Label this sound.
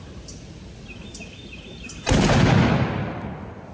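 shotgun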